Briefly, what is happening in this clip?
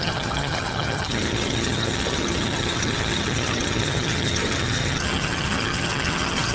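Cauliflower and tomato curry sizzling as it simmers in a pressure-cooker pot on a gas stove while its water cooks off: a steady hiss that switches abruptly to a slightly different hiss several times.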